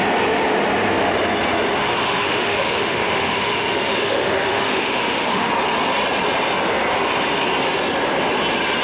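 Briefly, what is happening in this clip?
A passenger train hauled by an EP1M electric locomotive passing at speed.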